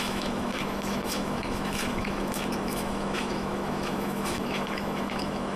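Close-up biting and chewing of a crunchy lettuce wrap filled with fried mahi roe: a run of faint, crisp crunches.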